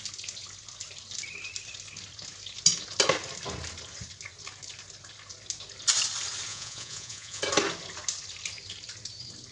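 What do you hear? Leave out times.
Chicken curry being ladled from the pot into a ceramic bowl.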